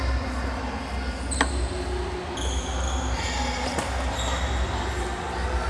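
Badminton being played in a sports hall: one sharp tap of a racket on a shuttlecock about one and a half seconds in, short high squeaks of shoes on the court floor around three seconds in, over a steady low rumble.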